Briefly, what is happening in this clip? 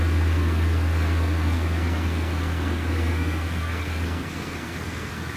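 Water jets of an automatic car wash spraying onto the car's body and windshield, heard from inside the cabin.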